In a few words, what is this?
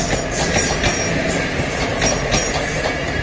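diesel locomotive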